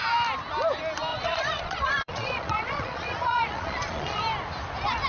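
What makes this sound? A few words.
crowd voices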